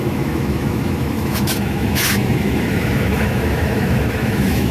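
Low steady rumble of a gas burner firing inside a metal mandi oven. A couple of light clicks come about one and a half seconds in, and a short hiss about two seconds in.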